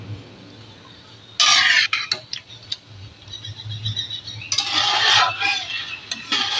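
Metal spatula stirring mango pieces in broth in a metal kadai: a short scrape and a few ticks about one and a half seconds in, then two softer, longer scraping swishes later on.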